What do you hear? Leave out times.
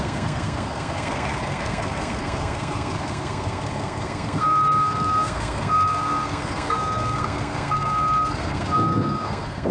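Mack ENDT676 six-cylinder turbo diesel of a 1978 Mack RD686S dump truck running, its pitch drifting up and down.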